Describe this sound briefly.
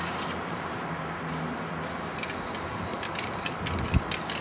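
Aerosol spray-paint can spraying in long hisses that stop and start again and again.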